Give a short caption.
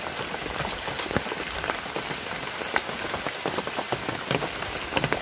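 Rain pattering on forest foliage: an even hiss dotted with many scattered drop taps.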